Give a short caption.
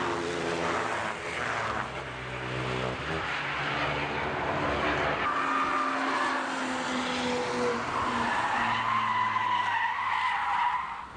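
Road cars driven hard on a race track: engines revving up and down through corners, with tyres squealing and skidding as the cars slide. The sound changes abruptly a few times where separate clips are joined.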